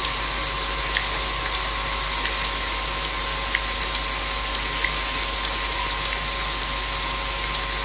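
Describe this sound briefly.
Steady outdoor night ambience with constant hiss.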